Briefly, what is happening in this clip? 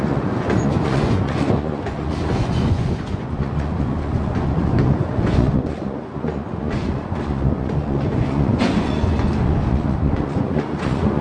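Freight train cars rolling past on steel wheels with a steady rumble.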